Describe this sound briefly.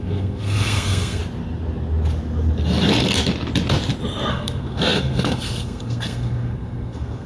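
Plastic toy figures being handled and turned around on a tabletop: a few short scrapes and knocks of plastic against the surface.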